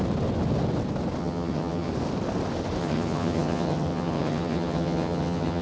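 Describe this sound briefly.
Wind buffeting the microphone over the steady rumble of a harbour ferry under way, with no let-up.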